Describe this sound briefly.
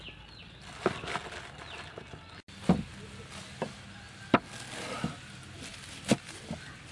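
A cleaver chopping water spinach on a wooden cutting board: an irregular string of sharp chops.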